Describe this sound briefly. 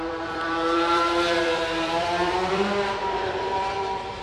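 Racing motorcycle engine passing at speed on the circuit's front straight.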